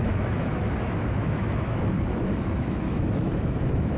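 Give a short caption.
Scania trucks and other motorway traffic passing: diesel engines and tyre noise.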